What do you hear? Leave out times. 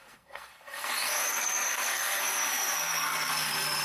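Reciprocating saw (Sawzall) cutting the old wear ring inside a jet-pump housing.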